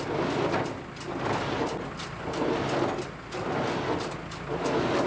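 New Holland 273 Hayliner wire-tie square baler running off a tractor's power take-off, clattering in a steady rhythm that surges about once a second, over the steady hum of the tractor engine.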